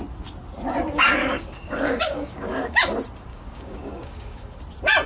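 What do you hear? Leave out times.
A litter of 45-day-old puppies barking and yipping in short, high-pitched calls, some wavering in pitch.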